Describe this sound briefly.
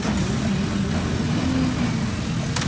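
Several sport motorcycle engines running at idle among the riders, their pitch rising and falling slightly with light throttle.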